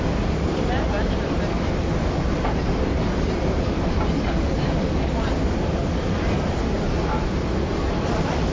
berlin, alexanderplatz: kaufhaus - the city, the country & me: department store
escalator soundwalk
the city, the country & me: may 15, 2010
Berlin, Germany, 15 May 2010, ~15:00